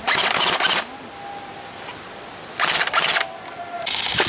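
Airsoft rifles firing short full-auto bursts: three rapid-fire bursts of about half a second each, the first a little after the start, the second about three seconds in, the third near the end.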